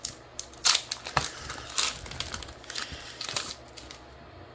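Foil wrapper of a Pokémon card booster pack being torn open and crinkled, with a few short, sharp rustles in the first three seconds, quieter near the end as the cards are drawn out.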